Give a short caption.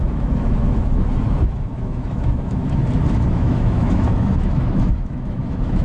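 Steady road and engine noise heard from inside a moving truck's cab, mostly a low rumble, with a few brief dips in loudness.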